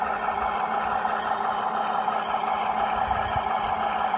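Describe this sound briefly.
Drivetrain of a WPL B36 Ural radio-controlled 6x6 truck running steadily as it crawls with a trailer in tow: a steady mechanical whine from its small electric motor and gearbox.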